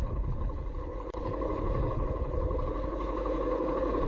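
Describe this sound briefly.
Small motorcycle engine running steadily while riding on a gravel road.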